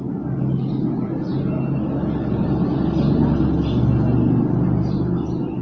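A low, steady engine rumble that grows louder a little past the middle and eases again near the end.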